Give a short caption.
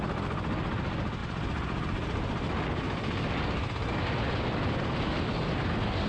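Rental go-kart engine running under load at speed, heard close up with wind rushing over the microphone.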